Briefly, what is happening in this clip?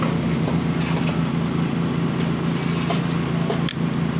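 An engine idling with a steady low hum.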